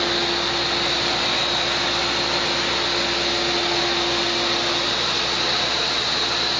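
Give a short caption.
A motor-driven machine running steadily: a continuous rushing noise with a steady hum under it.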